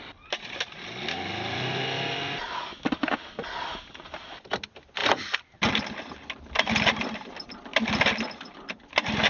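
A small outboard motor starts and revs up, rising in pitch, followed by a string of short knocks and clatter.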